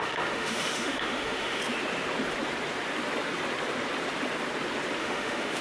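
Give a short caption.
Kitchen knife chopping a red onion on a cutting board: a few scattered single strokes.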